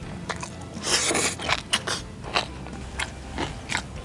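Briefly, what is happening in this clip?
A person eating bibimbap with egg and seasoned vegetables in large mouthfuls: wet chewing and crisp biting, with many short clicks and snaps.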